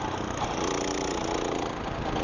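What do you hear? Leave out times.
Go-kart's small petrol engine running hard under the driver, its pitch rising and falling with speed and dipping briefly several times as the throttle is lifted for corners.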